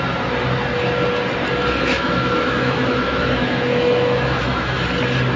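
A steady mechanical drone with faint whining tones that swell and fade, from a machine or engine running.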